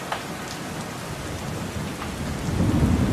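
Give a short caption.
Steady rain falling.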